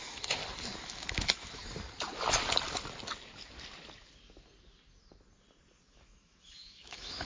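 Sharp knocks of the lure and tackle being handled, then a splash of water as a bass strikes at the jointed swimbait on the surface, the loudest sound, about two and a half seconds in.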